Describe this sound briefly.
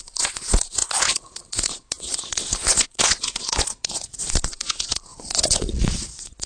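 Teeth nibbling and biting on a small microphone held at the lips, heard right on the mic: a dense, irregular run of crunching clicks and scrapes.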